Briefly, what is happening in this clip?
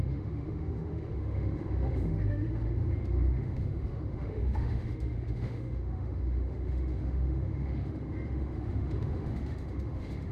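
Inside the cabin of a Volvo B12BLE diesel bus under way in traffic: the engine and road rumble run steadily, with a thin steady whine over them from the air-conditioning, which is noisy.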